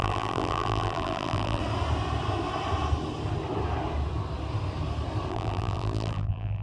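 Steady roar of a gas torch's flame jet, with a strong low rumble; the higher part of the sound drops away suddenly about six seconds in.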